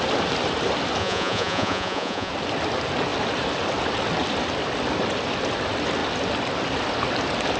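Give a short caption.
Mountain stream flowing: a steady, unbroken rush of water.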